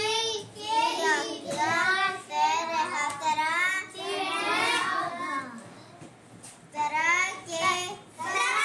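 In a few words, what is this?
child singing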